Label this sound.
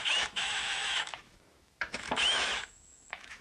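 cordless drill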